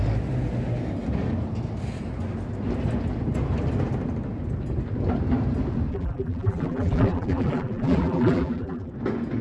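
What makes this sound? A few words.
level crossing bell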